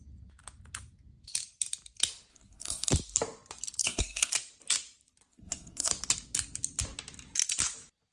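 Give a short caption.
Flush cutters snipping and prying support material off a 3D-printed plastic part: an irregular run of sharp plastic clicks, snaps and crackles as the supports break away.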